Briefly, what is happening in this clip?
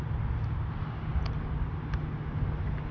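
Steady low rumble of distant road traffic, with a few faint ticks.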